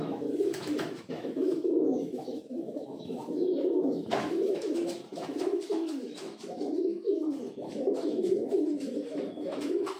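Male Rampuri pigeons cooing continuously, several low rising-and-falling coos overlapping one another, with a few short sharp clicks among them.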